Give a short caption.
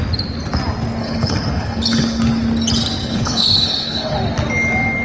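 Basketball game sounds in a large gym: a ball bouncing on the hardwood court, short high sneaker squeaks and indistinct calls from the players, over a steady low hum.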